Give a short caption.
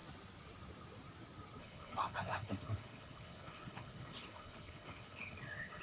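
Insects keep up a steady high-pitched drone, with a few short bird chirps now and then.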